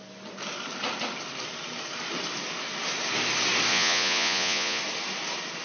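Lionel model train running on its track, a steady rushing hiss with a faint hum underneath, swelling to its loudest about four seconds in.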